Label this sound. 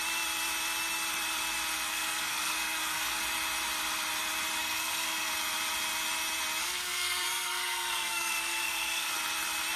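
electric chainsaw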